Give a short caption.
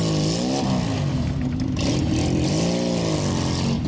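Historic rally cars taking a snowy hairpin one after another, their engines revving up and down repeatedly through the gears.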